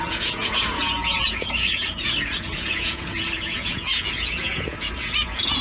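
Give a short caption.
A conure chirping and chattering in many short, quick notes, with a few small clicks among them.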